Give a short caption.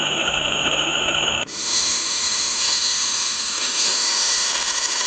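Small battery-powered toy train motors and plastic gears whirring steadily.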